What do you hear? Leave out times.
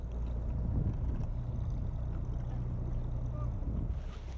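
Fishing boat's engine running steadily as a low hum, with wind buffeting the microphone.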